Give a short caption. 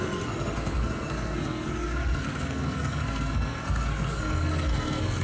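Harley-Davidson X-90 minibike's 90 cc two-stroke single running.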